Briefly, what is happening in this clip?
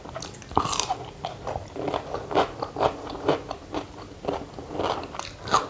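Raw cucumber slices being bitten and chewed close to the microphone: a quick, irregular run of short crunches.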